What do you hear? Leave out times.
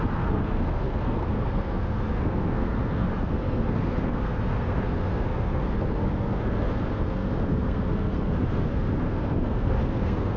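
Motorcycle engine running while riding along the road, with a steady rush of road noise.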